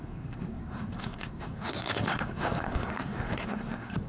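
A folded paper leaflet being taken out of a clear plastic capsule-toy shell and opened: plastic clicks mixed with paper rustling and crinkling, starting about a second in.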